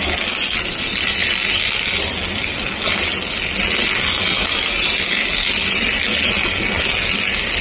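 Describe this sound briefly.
Hamburger patty sizzling steadily on the griddle of a Coleman camp stove, with faint crackles now and then.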